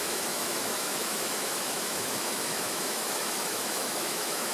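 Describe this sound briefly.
A steady, unchanging rush of running water, like a waterfall or stream.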